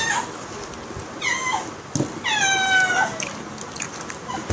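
Domestic cat meowing repeatedly, each call sliding down in pitch, the longest about two and a half seconds in: begging for the chicken being eaten.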